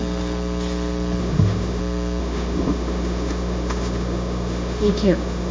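Steady electrical mains hum, a constant buzz made of several evenly spaced tones, faint throughout. A brief "thank you" is spoken near the end.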